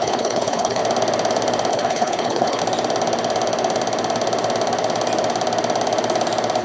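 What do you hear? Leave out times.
Film projector running steadily: a continuous mechanical whirr and rattle from its film-advance mechanism.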